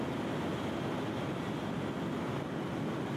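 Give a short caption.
Helicopter in flight heard from inside the cabin.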